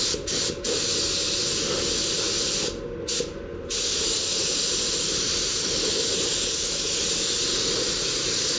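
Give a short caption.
Compressed-air paint spray gun hissing as dark blue paint is sprayed onto a car bumper. The hiss is cut by short pauses several times where the trigger is let off, and a steadier, quieter background noise carries on through them.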